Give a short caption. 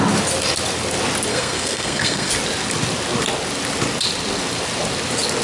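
Charcoal fire in an irori hearth, with skewered char grilling around it, crackling.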